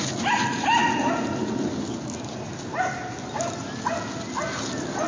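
Dogs playing rough, giving short high yips and barks: a couple about half a second in, then a run of them from about three seconds on.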